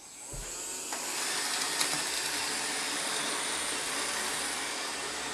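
Roomba 675 robot vacuum starting a cleaning run on carpet. The last note of its start-up tune fades at the very start, and its vacuum and brush motors spin up about half a second in, then run steadily.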